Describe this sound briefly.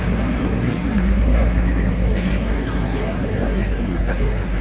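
Busy street ambience.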